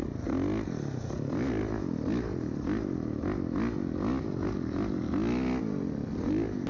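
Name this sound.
dirt bike engine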